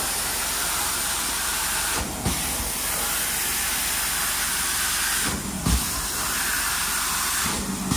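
Carpet extraction stair tool spraying hot water into stair carpet and vacuuming it back up: a steady hiss of spray and suction, broken three times by short dips with low knocks.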